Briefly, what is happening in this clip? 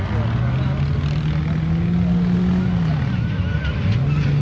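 4x4 SUV and pickup engines revving hard while climbing a sand dune.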